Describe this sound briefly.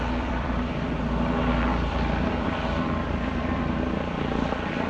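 AgustaWestland AW169 air ambulance helicopter taking off and climbing away, a steady turbine and rotor noise with a fast, even beat from the rotor blades.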